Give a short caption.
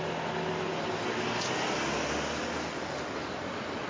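Road traffic moving off over a level crossing as the barriers lift.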